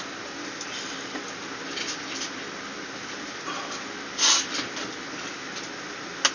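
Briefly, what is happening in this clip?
Steady room hum.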